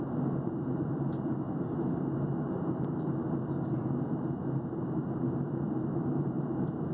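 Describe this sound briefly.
Steady cabin noise inside a Boeing 737-800 airliner in flight: an even rush of airflow and engine noise, with a faint steady high whine and a few faint clicks.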